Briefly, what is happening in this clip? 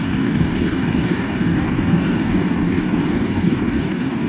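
Iseki HC80P rice combine harvester running steadily as it cuts and threshes standing rice: an even engine drone with a steady high whine on top.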